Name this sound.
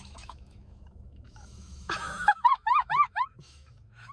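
laughter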